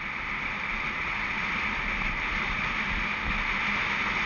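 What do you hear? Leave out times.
Wind rushing over the camera's microphone on a fast mountain-bike descent, with the rumble and clatter of tyres on a gravel road. It grows a little louder as speed builds.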